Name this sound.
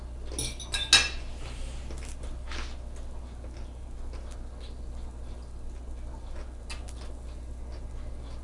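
cutlery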